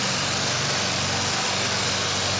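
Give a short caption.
Antique Allis-Chalmers tractor engine idling steadily.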